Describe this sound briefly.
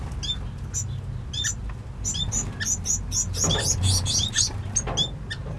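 Small aviary finches and waxbills chirping and twittering: a constant stream of short, high notes, broken by several flurries of fast repeated notes.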